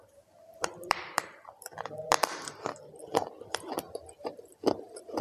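Chocolate bars being bitten and chewed: irregular sharp snaps and clicks with wet, squishy mouth sounds in between.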